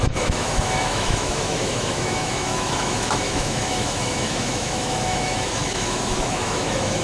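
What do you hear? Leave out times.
Steady low machinery hum.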